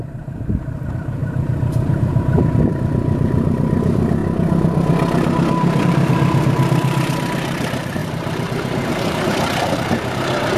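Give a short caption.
A diesel-electric KAI locomotive passes close.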